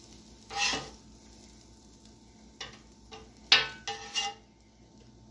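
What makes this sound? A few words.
spatula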